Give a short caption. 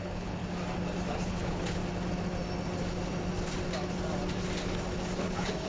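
Inside a single-deck bus while it drives: a steady low engine and drivetrain hum over a continuous rumble.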